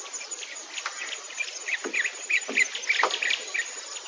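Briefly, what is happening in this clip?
Several wild birds singing and calling.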